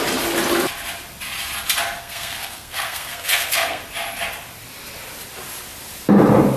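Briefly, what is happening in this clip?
Two-stroke premix fuel pouring from a plastic gas can into the 1977 Suzuki RM125's fuel tank.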